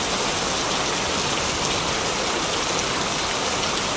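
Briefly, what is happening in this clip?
Heavy rain pouring steadily onto a wet paved street, splashing on the puddled surface, an even unbroken hiss with no distinct events.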